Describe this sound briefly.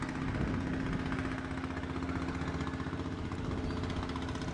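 An engine running steadily at a constant speed.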